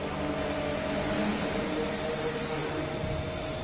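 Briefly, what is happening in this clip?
Small electric motor and propeller of a foam RC model plane running steadily while the plane stands on its tail.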